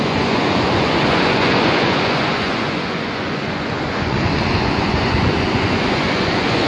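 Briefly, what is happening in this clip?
Ocean surf: waves breaking and washing up a sandy beach, a steady rushing that swells and eases with each wave.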